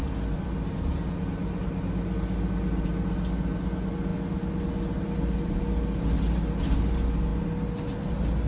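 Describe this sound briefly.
Cabin noise inside a 2004 Mercedes-Benz O500LE bus under way: a steady low engine and road rumble.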